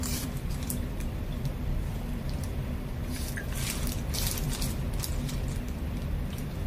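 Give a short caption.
Close-up eating sounds: a chicken burger being bitten and chewed, with its paper wrapper crinkling, heard as scattered sharp clicks and crackles.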